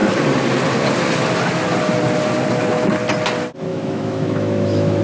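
Motorized canoe's engine running steadily over water and wind noise, with a sharp knock about two and a half seconds in and the sound dropping out for an instant just after.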